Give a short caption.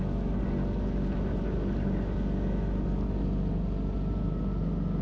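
Small boat outboard motor running steadily under way.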